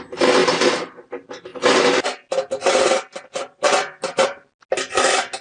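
Cordless drill with a socket bit whirring in short trigger bursts, about a dozen, with gaps between, as it drives the bolts that hold caster wheels to a steel drum.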